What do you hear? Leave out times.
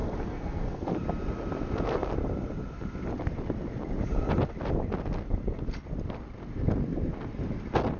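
Wind buffeting the microphone.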